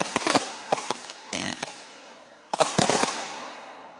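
Fireworks going off in rapid clusters of sharp bangs and crackles: a quick run at the start, a dense burst around the middle, and a last volley just past three seconds that fades away.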